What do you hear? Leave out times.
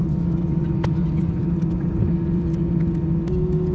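Steady cabin drone of a taxiing jet airliner: engines at idle and the cabin air system, heard inside the cabin.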